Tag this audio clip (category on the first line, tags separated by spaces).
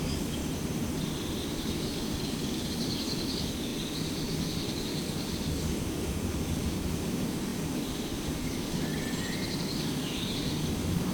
Soundscapes > Nature
Dendrophone soundscape natural-soundscape nature weather-data field-recording artistic-intervention sound-installation raspberry-pi data-to-sound modified-soundscape phenological-recording alice-holt-forest